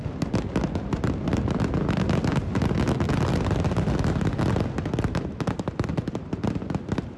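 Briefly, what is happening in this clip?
Dense, continuous fireworks barrage: a large mass of firecrackers and aerial shells going off in rapid, overlapping bangs and crackles with no pause, over a deep rumble.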